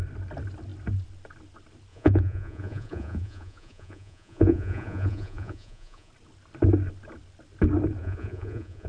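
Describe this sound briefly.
Paddle strokes from an open canoe.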